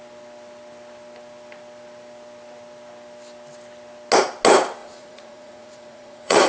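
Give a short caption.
Small hammer tapping a steel pin into an aluminum pistol trigger on a plastic bench block, driving in the trigger bar pivot pin to hold the trigger bar in place. Three sharp taps: two quick ones close together.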